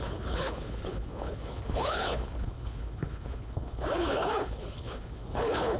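The stitched P-strip on a Bestop Halftop windjammer's edge being pushed along the channel of an aluminium extrusion on the soft-top bow. It goes in short scraping strokes that squeak up and down in pitch, three main pushes a second or two apart.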